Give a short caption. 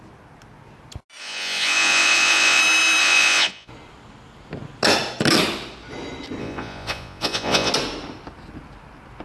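Cordless drill driving a screw into a sheet-metal battery box lid.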